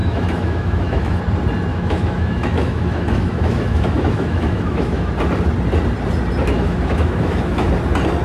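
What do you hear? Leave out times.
Bilevel passenger cars of a departing Amtrak Pacific Surfliner train rolling past, a steady rumble with the clickety-clack of wheels over rail joints and scattered sharp clicks.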